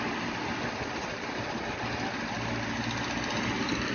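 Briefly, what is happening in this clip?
Diesel engines of a Kubota L4508 tractor and a Kubota DC-68G combine harvester running steadily under load as the tractor tows the harvester, stuck in mud, on a taut rope.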